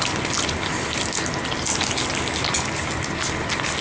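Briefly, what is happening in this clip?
A cat chewing raw salmon from a plate: scattered soft chewing clicks and smacks over a faint steady hum.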